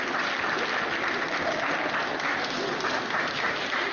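Audience applauding, many hands clapping steadily in a large hall.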